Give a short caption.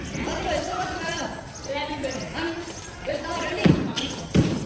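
A basketball bouncing on a hard outdoor court: a few separate thuds.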